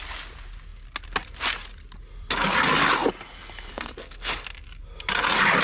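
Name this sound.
shovel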